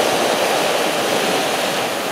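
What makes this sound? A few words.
ocean waves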